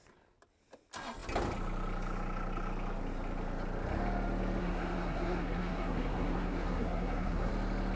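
Small tractor/mower engine cranked and catching about one and a half seconds in, then running at a steady speed, which picks up a little halfway through. A few faint clicks come before it starts.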